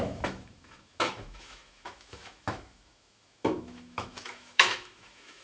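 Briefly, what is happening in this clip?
Plywood floor sheet being handled and worked into place on a bus floor frame: an irregular run of wooden knocks, thumps and short scrapes.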